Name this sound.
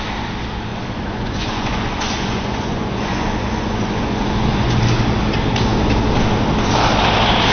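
applause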